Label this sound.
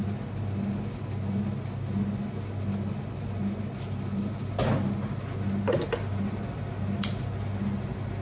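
plant handling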